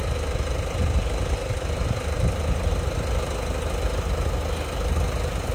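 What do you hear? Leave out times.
Wind buffeting the microphone in uneven low gusts, with a faint steady hum held on one pitch.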